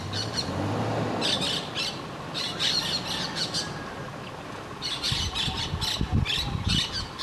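Green parakeets calling: repeated shrill squawks and chatter in short clusters every second or so. A few low thumps come in the later part.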